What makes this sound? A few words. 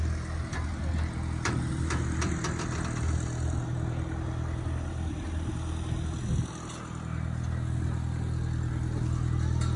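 engine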